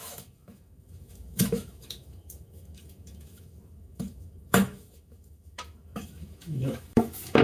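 Kitchen knife chopping through a raw squab on a wooden cutting board, with clinks from a stainless steel tray as the cut feet are dropped in. It comes as a handful of separate sharp knocks, the loudest about the middle and near the end.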